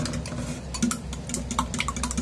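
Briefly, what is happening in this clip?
Wire balloon whisk beating raw eggs in a ceramic bowl: a rapid, steady clicking of the metal tines against the sides of the bowl.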